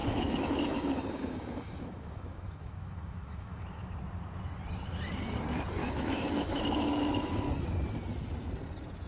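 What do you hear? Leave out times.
Traxxas E-Revo 2.0 RC monster truck's brushless electric motor and drivetrain whining as the truck speeds across sand. The whine rises and falls in pitch over three passes, over a steady low rumble of wind on the microphone.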